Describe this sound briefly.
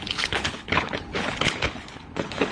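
Crinkly plastic candy packaging rustling and crackling as wrapped candies are pulled from a plastic bag and dropped into paper treat bags, with many sharp little crackles and clicks.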